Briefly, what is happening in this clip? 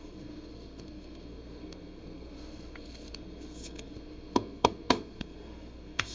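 Hands handling trading cards and clear plastic card holders.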